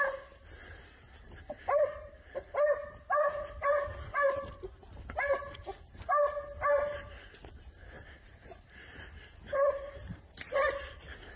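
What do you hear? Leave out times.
Spanish hound (sabueso español) giving tongue while tracking a wild boar trail on the leash.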